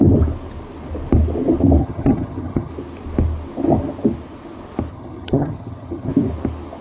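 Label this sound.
water on hull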